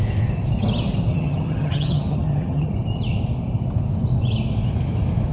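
A bird repeating a short, falling chirp about once a second over a steady low rumble of outdoor background noise.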